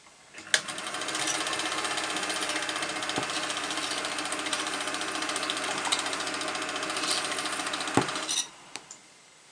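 A circa-1957 Cirse Nilus 8mm cine projector starts up less than half a second in. Its motor and film-transport mechanism run with a steady, fast, even clatter for about eight seconds, then stop. A sharp click marks the start and another comes just before it stops.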